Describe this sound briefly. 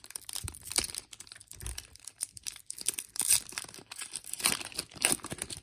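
Foil wrapper of a Panini Player of the Day trading-card pack crinkling and tearing as it is pulled open along its seam, in irregular sharp crackles.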